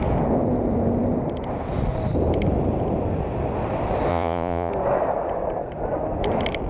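Wind buffeting an action camera's microphone in paraglider flight: a loud, steady rumble with no break.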